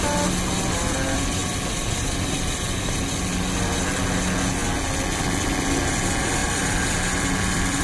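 Camera zoom motor whirring steadily as the lens zooms out, stopping abruptly near the end.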